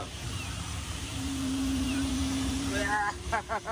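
Airflow rushing over a glider's canopy and airframe as it dives into a cloud. A steady low tone holds for about two seconds, and near the end a voice exclaims and laughs in short pulses.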